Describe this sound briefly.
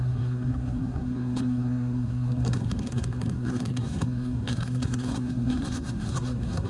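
Opossum crunching dry food.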